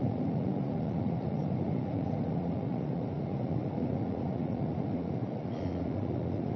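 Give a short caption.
Bus engine and road noise while driving.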